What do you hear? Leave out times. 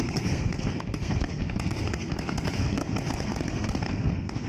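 Large aerial fireworks display: many shells bursting in quick succession, a dense, continuous run of bangs and crackling with no pause.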